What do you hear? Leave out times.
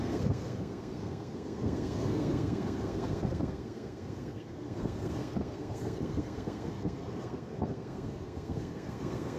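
Train running across a railway bridge, heard from on board.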